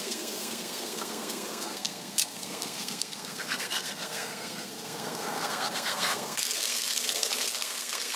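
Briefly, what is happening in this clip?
Meat and vegetables sizzling on a barbecue grill: a steady crackling hiss, with a few sharp clicks of metal tongs and utensils.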